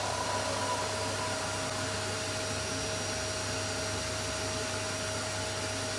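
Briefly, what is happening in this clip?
Makita slide compound miter saw's motor running at full speed.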